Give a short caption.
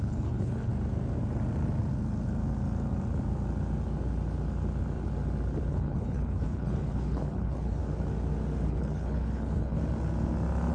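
Harley-Davidson Road King's V-twin engine running steadily while riding in a group of motorcycles.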